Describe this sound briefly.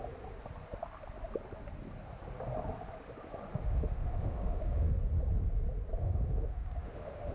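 Muffled underwater rumbling and gurgling of water moving around an underwater camera, in low surges that swell and fade.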